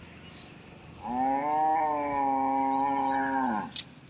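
A cow mooing: one long, steady call of about two and a half seconds that drops in pitch as it ends.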